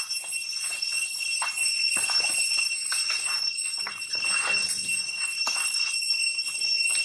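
Baby long-tailed macaque suckling at its mother's nipple, making faint, irregular wet smacking clicks. A steady high ringing tone sits over them and is the loudest sound.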